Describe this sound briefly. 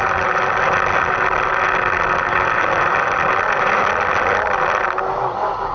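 DJI Phantom quadcopter's electric motors and propellers whining, heard from its onboard camera, with their pitch wavering up and down over heavy wind noise.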